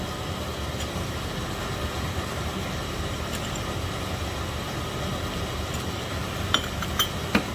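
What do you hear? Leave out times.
Sunnen LBB-1699 precision honing machine running steadily while a forged aluminium piston's wrist-pin bore is stroked back and forth over its spinning mandrel, honing the bore out for pin clearance.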